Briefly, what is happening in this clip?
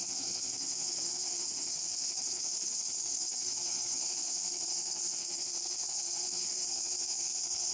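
A steady chorus of insects: one continuous high-pitched buzz that does not break.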